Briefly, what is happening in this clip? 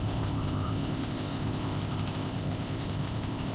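Snowcat engine running steadily as the machine plows snow with its front blade, heard from inside the cab.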